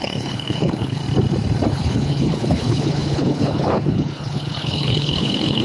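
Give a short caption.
Wind buffeting the microphone on a moving motorbike, over the steady running of a motorbike engine.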